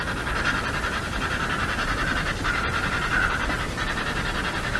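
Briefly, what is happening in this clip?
Radio left running with a faint, steady static hiss, no voices coming through.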